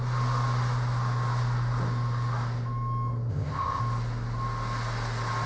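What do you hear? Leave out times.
Articulated lorry reversing: its diesel engine runs low and steady, slowly fading.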